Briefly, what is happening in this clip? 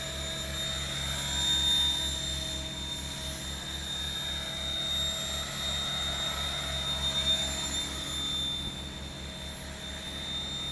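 Logo 600 electric RC helicopter flying passes.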